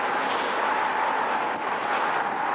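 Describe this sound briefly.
Metra commuter train rolling past.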